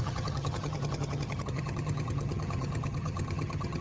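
Small boat's improvised outboard motor, built from a generator engine, running steadily under way with a loud, rapid putt-putt from its exhaust.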